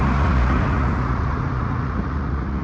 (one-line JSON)
{"title": "Blvd. Mariano Escobedo Ote., León Moderno, León, Gto., Mexico - Tráfico en Mariano Escobedo en el primer día de fase 3 de COVID-19.", "date": "2020-04-21 14:07:00", "description": "Traffic in Mariano Escobedo on the first day of phase 3 of COVID-19.\nThis is a boulevard with a lot of traffic. Although there are several vehicles passing in this quarantine, the difference in vehicle flow is very noticeable.\n(I stopped to record while going for some medicine.)\nI made this recording on April 21st, 2020, at 2:07 p.m.\nI used a Tascam DR-05X with its built-in microphones and a Tascam WS-11 windshield.\nOriginal Recording:\nType: Stereo\nEste es un bulevar con mucho tráfico. Aunque sí hay varios vehículos pasando en esta cuarentena, sí se nota mucho la diferencia de flujo vehicular.\n(Me detuve a grabar al ir por unas medicinas.)\nEsta grabación la hice el 21 de abril 2020 a las 14:07 horas.", "latitude": "21.11", "longitude": "-101.67", "altitude": "1794", "timezone": "America/Mexico_City"}